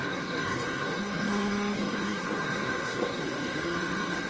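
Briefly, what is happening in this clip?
Steady whine and hum of running HDPE pipe-production machinery, with several constant high tones over a low drone that swells and drops off irregularly.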